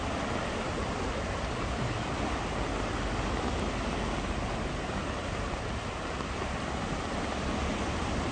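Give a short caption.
Heavy rain falling and cars and vans driving slowly through deep floodwater, engines running low while their wheels churn through the water in a continuous rushing wash.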